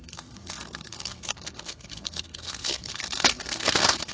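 Hockey card pack wrapper being torn open and crinkled by hand: a dense crackling that gets louder and busier towards the end, then stops.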